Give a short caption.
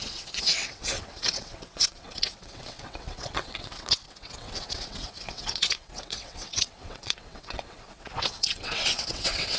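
Close-miked crunching and chewing of crispy breaded fried chicken: a steady run of crackly bites with chewing between them.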